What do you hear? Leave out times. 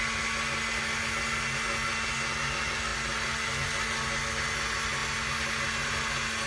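Small electric motor and plastic gears of a 1988 New Bright toy fire truck's ladder mechanism, whirring steadily as the aerial ladder moves.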